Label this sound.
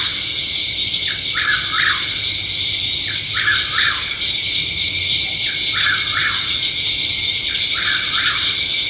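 nightjar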